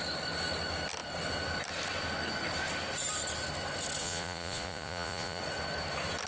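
EMD GP40 diesel locomotive's turbocharged 16-cylinder engine rumbling steadily as it rolls slowly through the yard. A thin high wheel squeal and a few sharp clicks from the wheels on the rails come with it, and the sound grows louder near the end.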